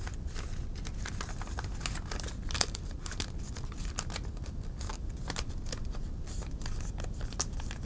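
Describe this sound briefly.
Origami paper being folded and creased by hand.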